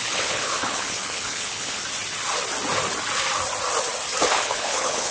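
Steady hiss of water spraying from a garden hose onto plants.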